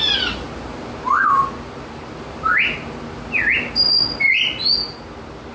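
African grey parrot whistling and chirping, mimicking wild-bird calls: about seven short, loud whistled notes, some rising and some falling, the last few coming quickly together.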